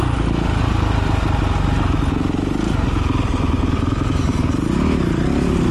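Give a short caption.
Honda CRF dirt bike engine heard from the rider's seat, its pitch rising and falling again and again as the throttle is rolled on and off over the sand.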